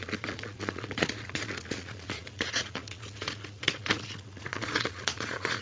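Scissors cutting a square out of a shiny, see-through plastic folder: a run of irregular snips with the sheet crinkling.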